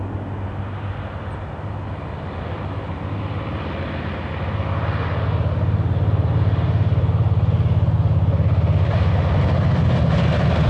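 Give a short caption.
Douglas A-1 Skyraider's 18-cylinder Wright R-3350 radial engine at low landing power.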